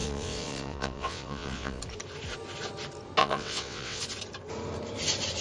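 An old air conditioner hums steadily, under a few light clicks and knocks and a short stretch of rubbing from toiletry bottles being moved and a cloth wiping a bathroom sink.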